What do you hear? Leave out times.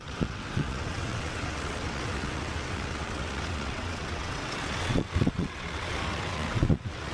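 Fire engine running steadily with a low, even drone while it drives its water pump through hoses coupled at the rear. Road traffic passes, and wind buffets the microphone in gusts.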